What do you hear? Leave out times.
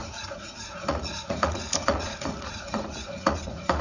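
Wire whisk beating thickening custard in a metal saucepan: quick, uneven strokes.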